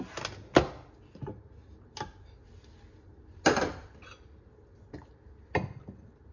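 Scattered clicks and knocks of kitchen things handled on a countertop, with a longer clatter about halfway through. Near the end comes a quick run of clinks as a metal spoon knocks and scrapes in a glass bowl of blended corn.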